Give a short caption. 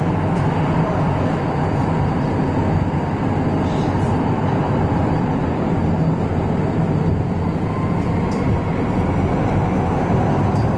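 Incheon Metro Line 2 driverless light-metro train running along the track: a steady rumble of wheels on rail with a motor whine.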